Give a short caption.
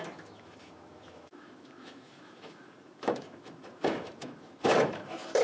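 A few short knocks and creaks as a roof bow in a 1929 Ford Model A body is tugged and rocked by hand to work it loose.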